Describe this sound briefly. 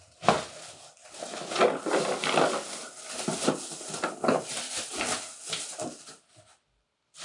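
Thin plastic shopping bag rustling and crinkling as items are pulled out of it.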